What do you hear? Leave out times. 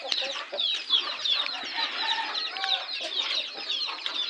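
A large flock of desi chickens clucking continuously, many birds calling over one another as they gather to be fed.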